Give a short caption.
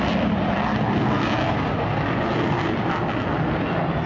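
Military jet fighter flying past at an air show display, its engine making loud, steady jet noise.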